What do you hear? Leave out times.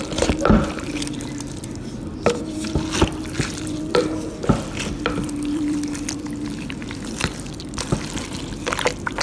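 Meat mallet mashing and stirring ground turkey in a slow cooker: irregular wet squelches and sharp clicks of the utensil in the pot.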